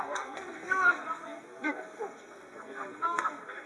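Voices calling out across an open football pitch, not clear enough to be transcribed, with three sharp knocks, the loudest about three and a half seconds in.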